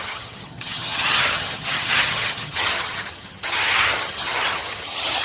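A fan rake sweeping dry fallen leaves across grass, a scratchy rustle in repeated strokes about every one to two seconds.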